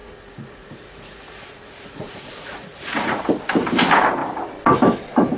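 A toy being handled: a run of clattering and knocking that starts about two and a half seconds in, with one sharp knock, the loudest, about four and a half seconds in, followed by a couple of lighter clacks.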